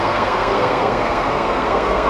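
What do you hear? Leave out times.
Steady street traffic noise.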